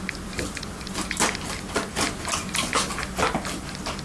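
A dog licking and smacking at peanut butter on a plastic plate: irregular wet clicks and smacks, starting about one and a half seconds in.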